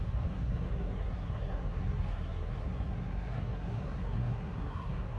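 Steady low rumble of background noise in a large factory hall, with a faint steady high tone joining about three and a half seconds in.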